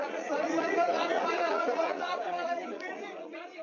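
Many voices talking over one another in a large, reverberant room: general chatter as a press conference breaks up, fading toward the end.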